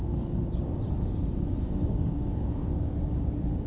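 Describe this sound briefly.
Wind rumbling on the microphone in an open grass field, under a faint steady hum.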